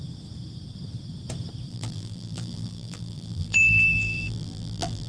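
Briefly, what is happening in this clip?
Steady high-pitched insect chorus with scattered sharp clicks.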